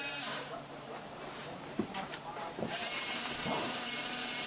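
Small electric motors of a scratch-built model crane running with a steady whine. The whine stops about half a second in, a few light clicks follow, and it starts again about three seconds in.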